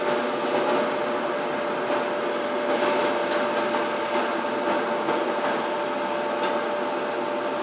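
Helicopter turbine engine running on the ground, warming up before lift-off: a steady whine over an even rushing noise.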